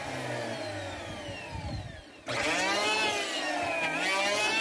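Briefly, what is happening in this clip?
Hitachi (HiKOKI) electric hand planer cutting hardwood in quick repeated strokes.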